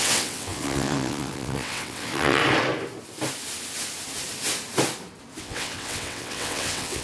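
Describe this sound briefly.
Plastic bags of food packets being handled and rustled, with a few sharp knocks.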